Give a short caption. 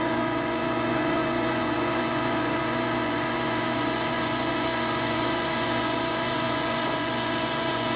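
Table-mounted router running at a steady high whine as the box corner is fed past the bit in a tenon jig to cut a key slot.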